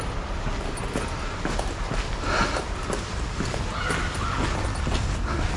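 Brisk footsteps on hard ground, with a steady low rumble of handling and wind noise on the camera microphone.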